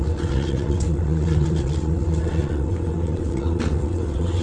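Steady low background hum with a few faint scrapes of a knife slicing fish flesh along the ribs of a sea catfish.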